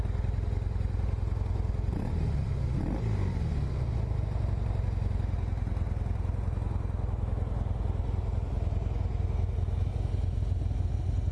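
A 2013 Harley-Davidson Breakout's air-cooled 103 cubic inch V-twin idles steadily through its stock exhaust, which runs fairly quiet. Engine speed rises and falls once, briefly, about two to three seconds in.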